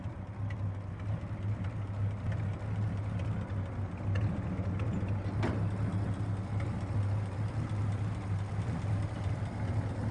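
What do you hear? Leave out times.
Ford tractor's flathead V8 engine idling steadily.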